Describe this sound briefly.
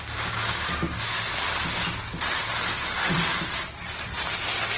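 Paper wrapping and a plastic bag being handled and unwrapped, an irregular crinkling and rustling.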